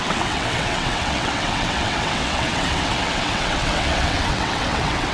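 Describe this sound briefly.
Steady rushing of river water spilling over a small weir, with a low rumble of wind on the microphone.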